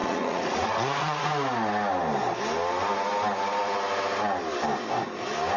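An engine revving up and down several times, its pitch rising and falling in repeated swells, loud and continuous.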